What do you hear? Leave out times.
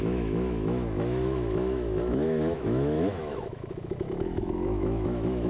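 Yamaha YZ250 dirt bike engine revving up and down under quick throttle changes while riding.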